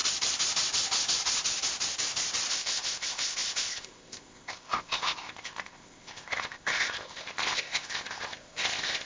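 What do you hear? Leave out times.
Sandpaper rubbing over the flat face of a wooden board: two long spells of steady sanding with a short pause between.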